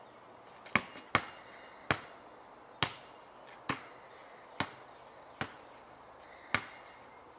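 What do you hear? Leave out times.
Basketball dribbled on an asphalt driveway.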